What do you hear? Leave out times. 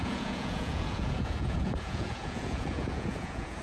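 Road traffic: cars and a city bus driving past close by, a steady low rumble.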